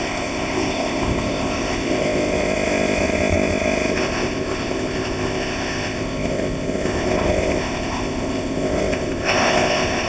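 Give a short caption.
Honda Dax moped's small single-cylinder four-stroke engine under way, heard from the rider's seat. Its revs climb and drop back again and again through the ride.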